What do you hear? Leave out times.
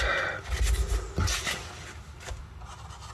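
Soft scratchy rubbing of a foam-tipped ink blending brush working ink onto card stock.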